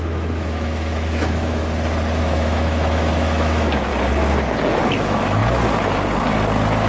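Engine of a small homemade open vehicle running as it drives toward the listener, growing steadily louder, its note shifting about four seconds in.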